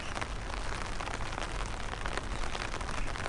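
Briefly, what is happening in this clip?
Steady rain, a dense crackle of individual drops striking close by, with a constant low rumble underneath.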